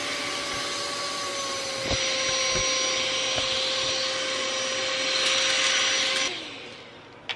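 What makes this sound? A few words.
vacuum cleaner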